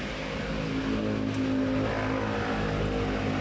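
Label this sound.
vehicle engine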